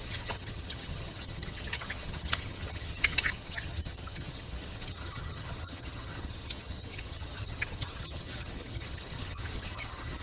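A steady high-pitched insect drone, with scattered clicks and rustles as collared peccaries walk and forage through dry grass. Near the end the drone switches abruptly to a different, slightly higher steady tone with a second lower one beneath it.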